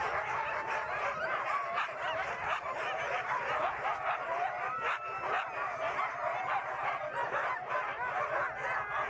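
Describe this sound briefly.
A large pack of harnessed sled dogs, huskies, barking and yelping all together in a dense, unbroken chorus: the excited clamour of sled dogs being readied to run.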